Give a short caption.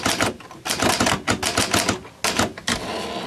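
1962 Hermes 3000 manual portable typewriter being typed on: fast runs of key and typebar strikes, broken by brief pauses.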